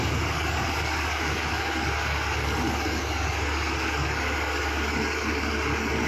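Diesel engines of a Tata Hitachi excavator and a 10-wheel dump truck running steadily: a low rumble under an even hiss.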